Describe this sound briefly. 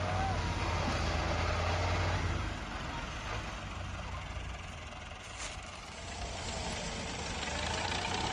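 Several farm tractors' diesel engines running hard under heavy load, straining to pull a stuck, sugarcane-laden trolley free.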